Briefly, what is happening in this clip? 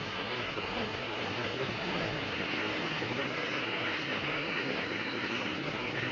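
Steady rushing of a swollen, muddy river in flood.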